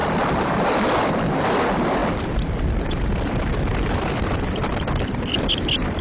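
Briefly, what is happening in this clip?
Wind noise rushing over the microphone of a bicycle-mounted camera during a fast downhill descent.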